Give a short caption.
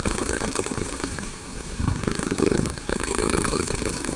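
Domestic cat purring while having his chin scratched.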